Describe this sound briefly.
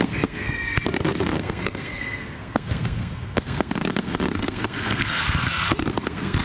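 Aerial fireworks display: a dense, continuous barrage of bangs and crackling from bursting shells.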